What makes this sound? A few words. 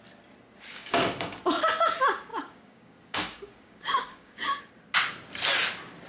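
drill mixer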